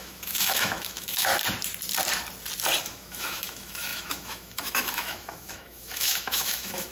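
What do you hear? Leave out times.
Chef's knife cutting through bok choy on a bamboo cutting board.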